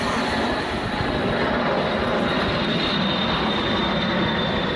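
Large jet airplane flying overhead: a steady, loud rush of jet engine noise with a thin high whine running through it.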